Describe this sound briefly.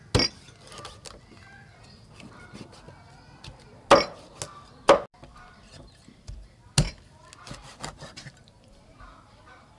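Meat cleaver chopping a whole fish into chunks on a round wooden chopping board.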